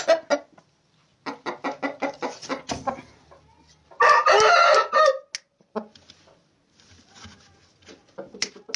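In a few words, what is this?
rooster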